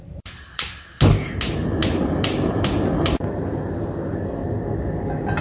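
Gas hob burner being lit: the electric igniter clicks about seven times in a steady rhythm, and the flame catches and keeps burning with a steady soft rushing hiss. There is a light knock near the end as a frying pan is set on the grate.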